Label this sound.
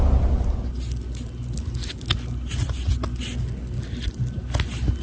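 slime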